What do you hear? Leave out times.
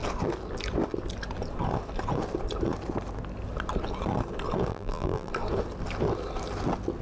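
A person eating crunchy food close to the microphone.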